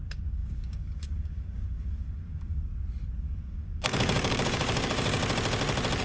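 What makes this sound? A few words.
submachine gun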